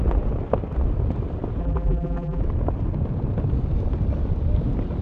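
Wind buffeting the microphone: a loud, gusty low rumble that starts abruptly and keeps fluttering unevenly.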